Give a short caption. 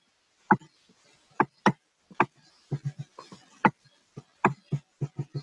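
Irregular sharp clicks and light knocks from the computer pointing device used to write on screen.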